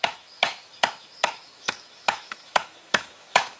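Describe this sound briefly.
A knife chopping raw frog meat on a wooden chopping block.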